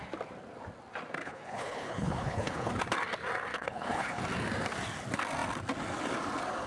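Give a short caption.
Skateboard wheels rolling and carving on a concrete bowl, with sharp clacks and a truck grinding along the bowl's coping.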